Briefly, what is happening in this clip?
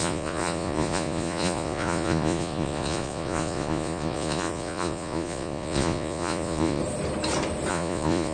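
Semi-automatic cone ice cream crimping machine running: a steady motor hum with frequent, irregular metallic clicks and knocks from the rotary table and crimping head.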